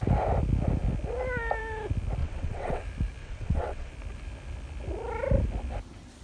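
Brown tabby cat purring while it rubs its head against a stroking hand, with two short meows: one about one and a half seconds in, one near five and a half seconds.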